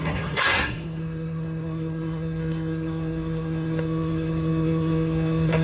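Steady, pitched mechanical hum inside an enclosed car-transporter trailer, with a single sharp knock about half a second in.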